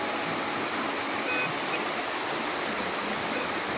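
Steady rush of water from a waterfall and stream, with a high hiss over it.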